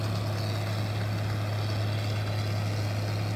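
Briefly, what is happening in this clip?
A steady, unchanging low mechanical hum with one strong deep tone, like an engine or motor running at constant speed.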